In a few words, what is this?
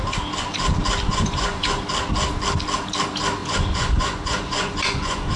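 mechanism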